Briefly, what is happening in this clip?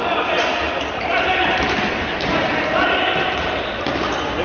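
A futsal ball being kicked and bouncing on a hard indoor court, with voices echoing around a large sports hall.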